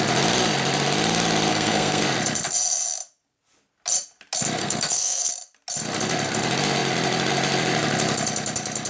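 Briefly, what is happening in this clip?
Kawasaki TF24 two-stroke brush-cutter engine, freshly fitted with a new carburettor, catching in several short bursts that die out.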